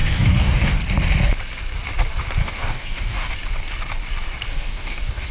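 Wind rumbling on the microphone over a kayak on open water, with paddle and water noise. About one and a half seconds in it changes to a quieter bicycle ride on a road: rushing air and tyre noise with small clicks and rattles.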